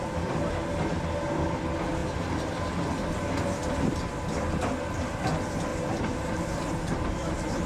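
Roller coaster train running along its steel track, the wheels rattling steadily over the rails with a steady hum underneath.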